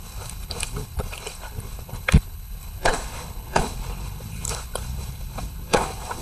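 Meat cleaver chopping raw pork belly on a wooden cutting board: three sharp chops, one about two and a half seconds in, another under a second later, and a third near the end.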